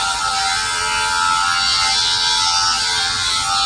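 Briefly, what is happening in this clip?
Electric hair clippers running with a steady hum, shaving the hair off a man's head.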